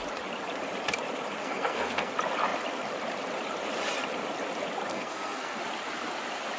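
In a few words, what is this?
stream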